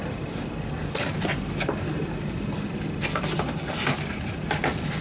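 A 7-inch vinyl single and its paper sleeve being handled, with rustling and scraping of the paper and a series of short sharp clicks, the loudest about a second in.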